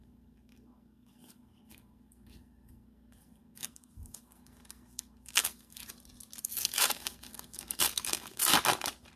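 A Pokémon 151 booster pack's foil wrapper being torn open by hand, in several loud ripping and crinkling bursts from about halfway in. Before that come a few faint clicks of cards being handled.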